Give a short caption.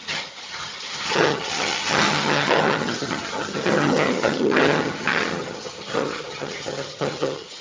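Kitchen clatter: knives and a wooden pestle knocking against a granite worktop and a mortar, a series of sharp knocks over a continuous rushing noise.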